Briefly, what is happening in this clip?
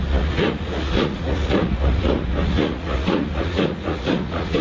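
LNER B1 class two-cylinder 4-6-0 steam locomotive 61306 Mayflower pulling a passenger train away, its exhaust beats quickening steadily as it accelerates, over a hiss of steam.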